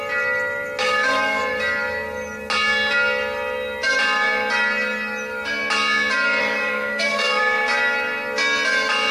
Via porta vecchia 1 - Le campane della chiesa Orasso
Edirol R-09HR